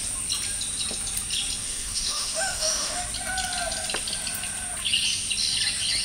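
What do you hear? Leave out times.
A cat chewing chicken bones, with a few faint crunching clicks. Behind it is outdoor ambience.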